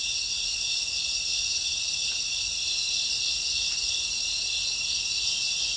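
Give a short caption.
Steady chorus of insects, crickets among them, trilling in fast pulses, with a few faint high ticks over it.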